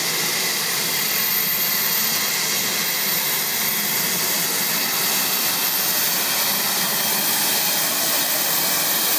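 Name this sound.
tractor engine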